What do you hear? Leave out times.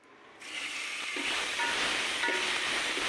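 Hot oil sizzling steadily in an aluminium pot as a tempering of mustard seeds, cumin and chopped tomato is stirred with a metal spoon. This is the vaghar for cooking mung.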